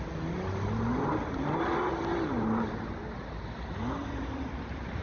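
Car engine accelerating hard, its pitch climbing through the revs and loudest about one and a half seconds in, then dropping away as it passes. A second, shorter rise in revs comes about three and a half seconds in.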